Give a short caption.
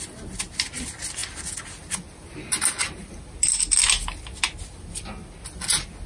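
Small clicks of parts being handled.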